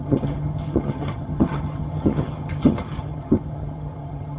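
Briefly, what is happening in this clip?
Footsteps and wooden clunks on a wooden floor.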